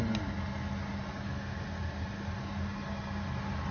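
Steady low machine hum with a constant low tone, and no change in pitch or level.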